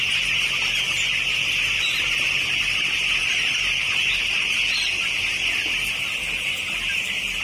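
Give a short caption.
Dense, continuous peeping chorus from a large flock of 12-day-old broiler chicks.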